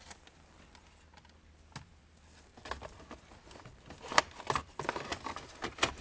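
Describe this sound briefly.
Hard plastic dash trim bezel being handled and fitted against the dashboard: a few scattered clicks and taps.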